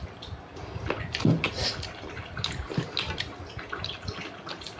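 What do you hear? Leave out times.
Close-up eating sounds: wet chewing and small mouth and lip smacks as chicken rendang and rice are eaten by hand.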